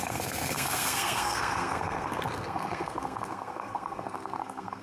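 Hot water poured from a kettle into a hot pot of mashed ofada rice, rushing and bubbling as it hits the pan. The pour is loudest in the first two seconds, then tails off into a fine crackling simmer.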